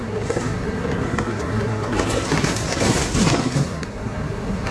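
Metal clattering, clicking and scraping as LED light panels are taken apart for their aluminum, busiest for a second or two in the middle, over a steady low hum.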